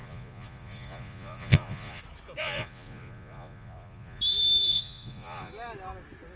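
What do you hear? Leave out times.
Football players shouting on the pitch.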